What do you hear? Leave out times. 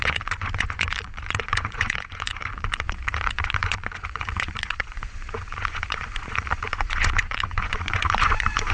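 Bicycle tyres hissing on a rain-soaked road, with many sharp taps of raindrops striking the GoPro and a low rumble of wind on the camera.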